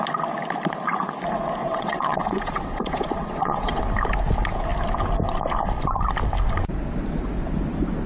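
Underwater water noise picked up by a submerged camera: a gurgling, bubbling wash with scattered sharp clicks and crackles. About six and a half seconds in it turns quieter and steadier.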